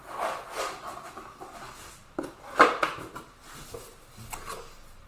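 Trading cards being handled and sorted on a table: rustling, rubbing and light clicks and taps, with the sharpest click about two and a half seconds in.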